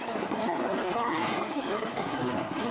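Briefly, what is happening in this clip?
Steam-hauled heritage train on the move, heard from a carriage window.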